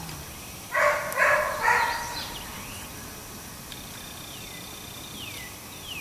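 A dog barks three times in quick succession. Later, a bird gives a run of short falling whistled notes.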